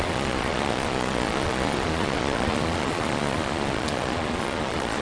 inside the giant cave, sound of the waves
Zoom H2n MS +XY
29 October, ~10:00